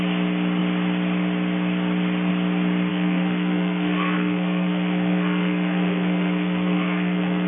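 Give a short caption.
A steady low hum with several overtones, unchanging throughout.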